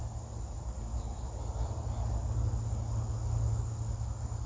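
Insects trilling in a steady high-pitched drone, over a low rumble.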